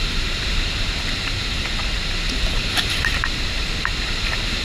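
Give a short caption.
Wind buffeting the microphone over the rushing water of a speedboat running on the river.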